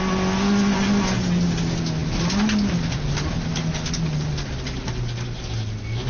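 Rally car engine heard from inside the cabin, pulling hard at high revs, then dropping in pitch and level in the second half as the driver lifts off. Water and stones from the muddy gravel road spray against the car, with a burst of sharp rattling clicks about two and a half seconds in.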